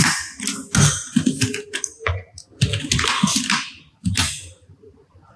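Computer keyboard typing: a run of uneven keystrokes that stops about four and a half seconds in.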